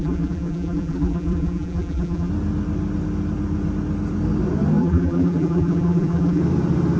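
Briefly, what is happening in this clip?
Heavy diesel engine running at a steady idle.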